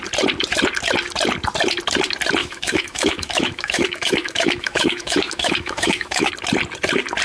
Large Dog Drinking
Male labrador retriever drinking water without panting.
drinking, lap, Dog